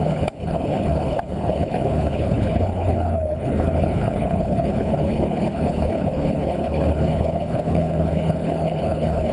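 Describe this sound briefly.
Can-Am Outlander 650 XMR ATV's V-twin engine running under way, its revs rising and falling several times with the throttle, over a steady higher whine. There are a few short knocks and dips as the quad rides over the rough snow trail.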